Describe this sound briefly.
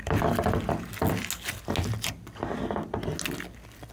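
Slime being squished and pulled by hand, making irregular sticky clicks and crackling pops.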